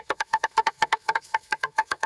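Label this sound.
knife chopping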